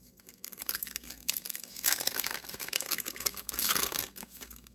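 Foil booster pack wrapper crinkling and tearing as it is opened by hand, with dense crackle and two louder ripping stretches, about two and four seconds in.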